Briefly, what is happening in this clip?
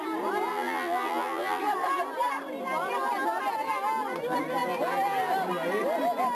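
Crowd chatter: many people talking over one another at once, steady throughout.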